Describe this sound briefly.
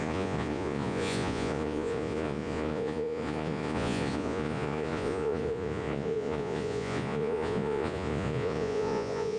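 Tobu electric commuter train running close by, its wheels clattering over the rail joints with a steady whine throughout.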